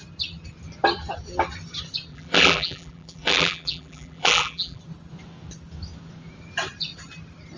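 Three loud, sharp strikes about a second apart near the middle, each fading quickly, with faint scattered bird chirps around them.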